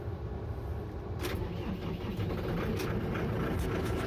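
Tractor engine running cold, heard from inside the cab, with a few sharp clicks and the engine getting a little louder about three seconds in.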